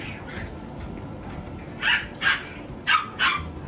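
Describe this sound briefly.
Yorkshire terrier puppy barking.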